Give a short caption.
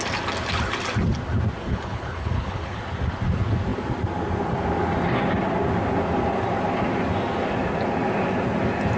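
Steady background noise.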